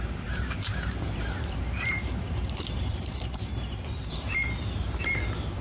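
Birds chirping over a steady low background hum: a few short chirps and, about three seconds in, a burst of high warbling notes, with a few faint clicks between.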